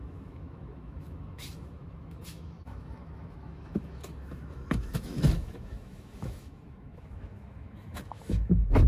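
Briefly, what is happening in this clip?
Sharp thumps and knocks from a car's folding rear seat and doors being handled: four loud ones spread across the stretch, with smaller clicks between, over a low steady hum.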